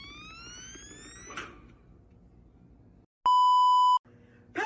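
A long high squeal that climbs steadily in pitch as a stress toy is squeezed. After a moment of dead silence comes a loud, steady test-tone beep lasting under a second, the tone that goes with colour bars.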